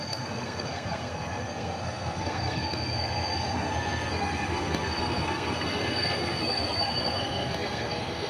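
WDG-4D diesel-electric locomotive running light past at low speed: a steady low engine rumble with a constant high-pitched whine, growing a little louder as it comes closest about six and a half seconds in.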